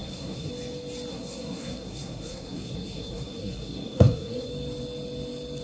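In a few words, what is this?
hum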